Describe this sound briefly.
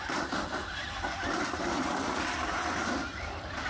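Radio-controlled cars driving and ramming each other and the wooden plank walls of the arena, with repeated sharp knocks of the collisions over the whirr of their drive motors.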